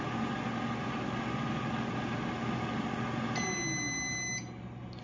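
Emeril Lagasse air fryer's fan running with a steady hum. Near the end the timer runs out with one long high beep of about a second, and the fan winds down with a falling pitch: the cooking cycle is finished.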